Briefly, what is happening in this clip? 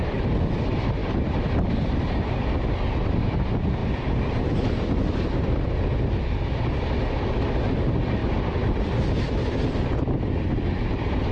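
Loud, steady rush and rattle of the 05955 Brahmaputra Mail passenger train passing at speed on the adjacent track, over the running noise of one's own train, heard through an open coach door.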